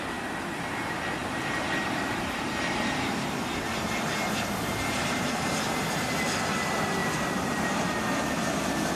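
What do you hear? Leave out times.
Jet airliner engines, a steady rushing noise as planes come in to land.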